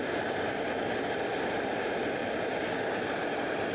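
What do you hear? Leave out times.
Hand-held MAPP gas torch burning steadily, its flame making a loud, even rushing noise as it heats a copper boiler end cap for silver soldering.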